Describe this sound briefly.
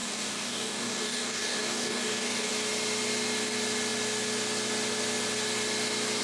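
Spindle shaper running steadily with no wood being cut: an even machine hum with a few steady tones over a high hiss.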